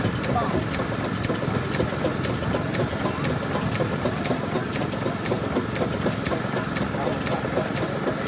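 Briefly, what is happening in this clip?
Indistinct chatter of several people talking at once, over a steady low engine hum.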